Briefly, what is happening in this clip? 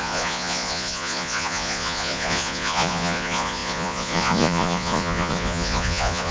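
Canal water running steadily over a shallow flow.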